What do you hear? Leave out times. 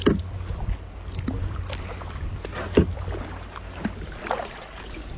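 Kayak paddling: a double-bladed paddle dipping and pulling through the water.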